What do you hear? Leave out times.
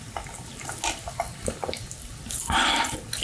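Close-miked eating sounds of pizza being bitten and chewed, with the crust crunching in many small crackles and clicks.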